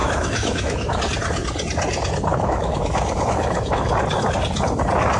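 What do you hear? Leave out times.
Steady rush of wind and running noise from a diesel-hauled passenger train at speed, heard from an open coach door just behind the locomotive.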